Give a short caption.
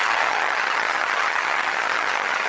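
Large audience applauding steadily.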